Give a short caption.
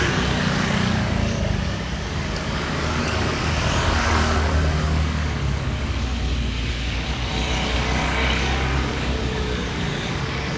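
Motor vehicle engines running close by, several passing in swells.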